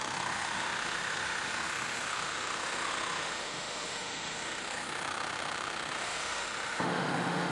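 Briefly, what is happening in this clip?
Small engine and power tool running steadily, with a fast rattle in the first part.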